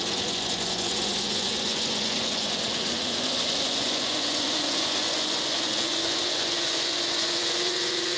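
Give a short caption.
Supercharged engine of a four-wheel-drive pulling truck, brought up to high revs and held there under load.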